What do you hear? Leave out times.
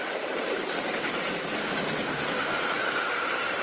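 A freight train of empty double-deck car-carrier wagons passes close by at speed, its wheels running on the rails with a steady, loud noise.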